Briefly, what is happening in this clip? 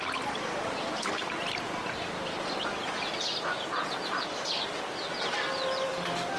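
Animal calls: many short high-pitched chirps in quick runs, with a few sharp clicks.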